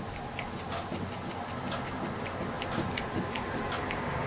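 Phillips screwdriver tip twisting by hand in a small hole in a camcorder's mic cover plate, reaming the hole wider: faint, irregular little clicks and scrapes, several a second.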